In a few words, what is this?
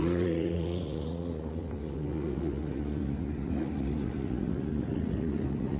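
race car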